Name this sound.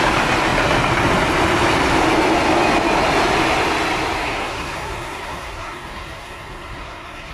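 freight train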